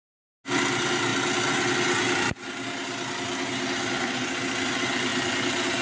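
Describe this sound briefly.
A short steady test-tone beep.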